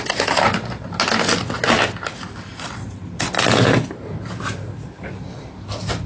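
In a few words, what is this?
packaging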